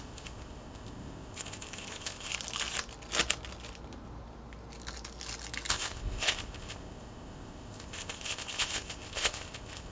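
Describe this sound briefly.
Foil trading-card pack wrappers being torn open and crinkled by hand, faint.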